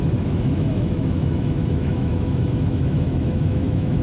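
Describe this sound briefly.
Cabin noise of a Boeing 737-800 in flight, heard from a window seat over the wing: a loud, steady rush of airflow and CFM56 turbofan engine noise with a faint steady hum riding on it.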